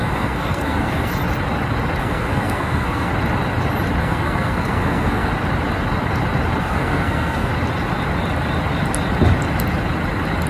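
A cat licking and chewing wet food, faint small clicks over a steady low background rumble, with one brief low thump near the end.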